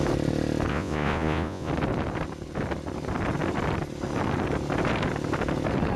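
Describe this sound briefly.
Sport quad (ATV) engine running at a steady speed while the quad rides along in a wheelie.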